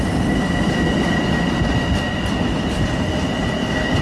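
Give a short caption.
Long Island Rail Road electric multiple-unit train moving along the platform: a low rail rumble that builds steadily louder, under a steady high-pitched squeal.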